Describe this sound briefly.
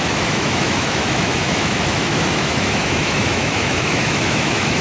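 Stream water rushing over rocks beneath a living root bridge, a steady, unbroken noise.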